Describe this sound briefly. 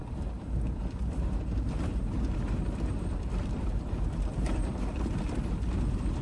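Steady low rumble of a vehicle on the move, with wind buffeting the microphone and a few faint knocks.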